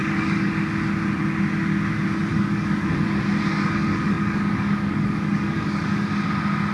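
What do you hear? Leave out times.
John Deere combine harvester running steadily in the field: a loud, constant machine drone with a steady low hum.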